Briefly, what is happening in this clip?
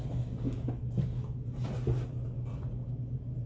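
Cardboard Funko Pop boxes with plastic windows being handled and shuffled on a tabletop.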